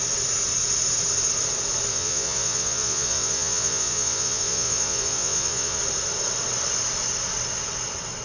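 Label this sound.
hissing exhale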